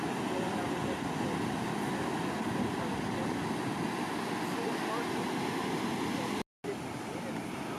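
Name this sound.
ocean waves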